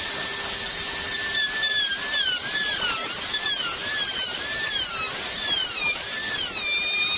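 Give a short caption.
A few light clicks and taps.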